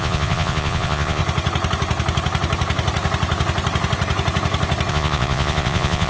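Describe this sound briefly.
Eicher 241 tractor's single-cylinder air-cooled diesel engine running steadily under load while it pulls a rotavator through the soil, with a fast, even knock from its firing strokes.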